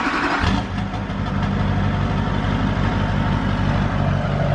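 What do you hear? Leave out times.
LLY Duramax 6.6-litre V8 turbo-diesel starting: a short burst of cranking.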